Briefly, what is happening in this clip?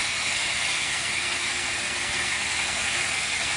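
Diesel engine driving a band sawmill, running steadily at a constant speed.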